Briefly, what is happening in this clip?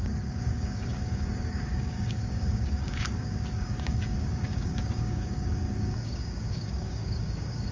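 Outdoor ambience: insects chirring steadily in high thin tones over a low steady rumble.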